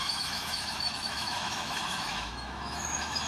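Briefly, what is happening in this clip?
Shantui crawler bulldozer at work: diesel engine running under load with the steel tracks clanking and squealing, steady throughout.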